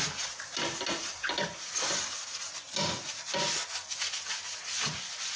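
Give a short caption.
A kitchen sponge scrubbing the soapy glass of a toaster-oven door in quick back-and-forth strokes.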